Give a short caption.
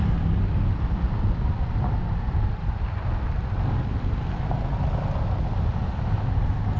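Motorcycle engine running steadily under way, mixed with a constant low rumble of road and wind noise.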